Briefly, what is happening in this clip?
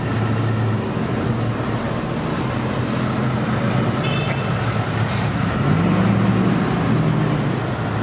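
Grey stray cat meowing a few times, over a steady low hum.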